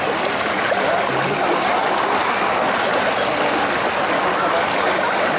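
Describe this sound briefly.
Small lake waves lapping and splashing against the shore, a steady wash of water sound, with a faint low hum underneath.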